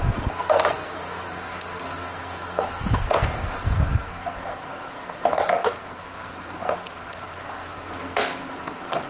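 Hand tools and metal parts clinking and knocking as they are handled, in scattered single strikes. A few dull thumps come in the first half.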